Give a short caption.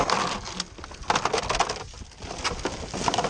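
Clear plastic wrapping crinkling and rustling as it is pulled and handled, in repeated bursts with sharp crackles.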